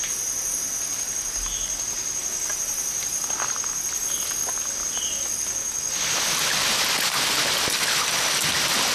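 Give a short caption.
A rainforest insect's steady, high-pitched trill at one unchanging pitch.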